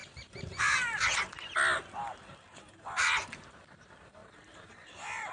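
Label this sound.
crow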